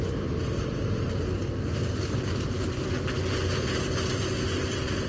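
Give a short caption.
CLAAS Mega 204 combine harvester running steadily under load while harvesting corn: a continuous machine drone with a constant steady tone over a low hum.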